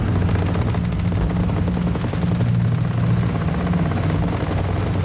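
Sustained, rapid machine-gun fire, many rounds run together into a continuous rattle over a steady low drone. It starts abruptly and does not let up.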